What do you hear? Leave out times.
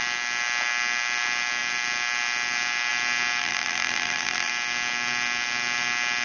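AC TIG welding arc on cast aluminium, a steady loud buzz, welding a broken lug back onto a clamp.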